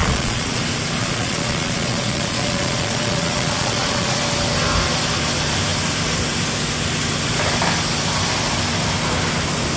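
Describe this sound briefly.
Flood coolant spraying and hissing onto the work inside a Haas VF4 CNC mill while a 1-inch-8 spiral point tap cuts, over the machine's steady hum.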